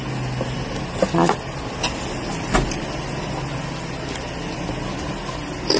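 A steady low hum with a few soft clicks and small mouth sounds of someone eating, the clearest about one and a half seconds in.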